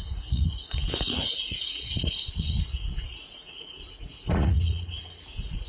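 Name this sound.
cricket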